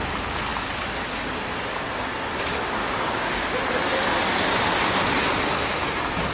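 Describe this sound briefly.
Steady outdoor street noise: a wash of traffic sound.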